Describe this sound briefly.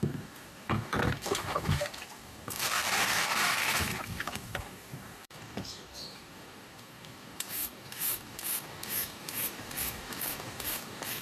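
Repeated short rasping strokes of a julienne peeler drawn down a raw carrot, shaving it into thin strips.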